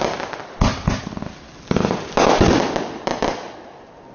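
Aerial firework shells bursting: about half a dozen sharp bangs with rapid crackling between them, dying away in the last second.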